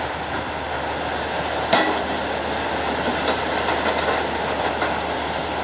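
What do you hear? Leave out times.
Large Doosan hydraulic excavator working: steady engine and hydraulic noise, with a few sharp metallic knocks scattered through.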